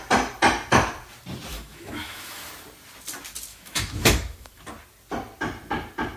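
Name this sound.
knocks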